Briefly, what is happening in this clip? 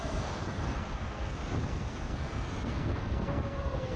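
Whitewater rapids rushing and churning around an inflatable raft, with wind buffeting the microphone in heavy low rumbles.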